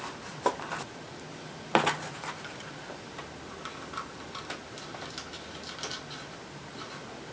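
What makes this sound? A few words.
screwdriver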